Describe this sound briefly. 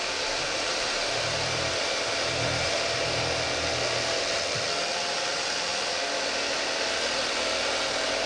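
Electric carving knife running steadily, its twin blades buzzing as they slice down through a stack of cooked tandoori chicken.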